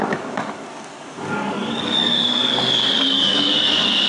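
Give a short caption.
Fireworks show.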